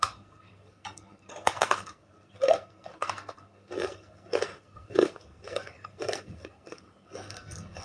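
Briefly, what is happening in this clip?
Teeth biting and crunching a chunk of unshaped nakumatt (slate-pencil clay).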